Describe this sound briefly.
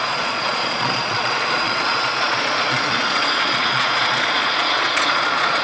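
Hornby OO gauge model of a Stanier Coronation-class 4-6-2 steam locomotive, fitted with a Zimo sound decoder, running with a train of coaches: a steady hiss and rolling noise.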